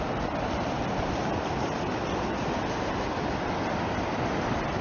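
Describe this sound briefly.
Mountain creek whitewater rushing over rocks in a steady, loud cascade.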